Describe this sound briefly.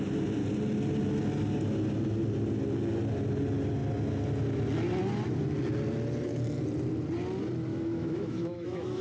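A pack of speedway race cars' engines running together, their pitch rising and falling as they circle the dirt track.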